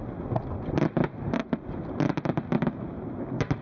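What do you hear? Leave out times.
Fireworks display: aerial shells bursting in a run of sharp bangs and cracks at irregular intervals.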